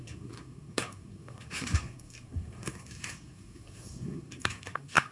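Handling of a silicone pop-it fidget toy fresh out of its packaging: soft rustling as it is turned over in the hands, with a few scattered sharp clicks.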